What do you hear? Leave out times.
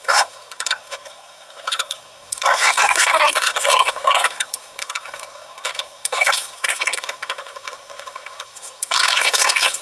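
Screws being undone with a screwdriver from the metal case of a Tascam DA-30 mkII DAT deck to take off its top cover: small metallic clicks and rattles.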